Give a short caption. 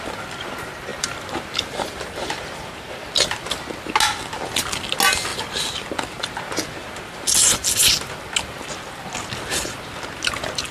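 Close-up mouth sounds of a person eating frog curry by hand: biting and chewing on crisp frog pieces, with a series of sharp crunches.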